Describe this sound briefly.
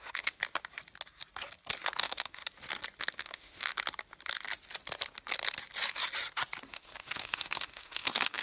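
Plastic M&M's candy wrapper being torn open and crinkled by hand.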